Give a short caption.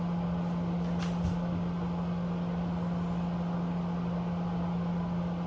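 A steady low hum over a faint rushing noise, as from a household appliance or fan running.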